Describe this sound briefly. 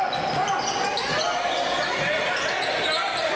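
Basketball being dribbled on a hardwood gym floor during a game, with players' and spectators' voices calling out, all echoing in a large gymnasium.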